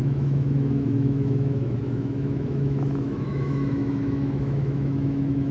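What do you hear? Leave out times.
Rubber-tyred Montreal Metro train running slowly through the station.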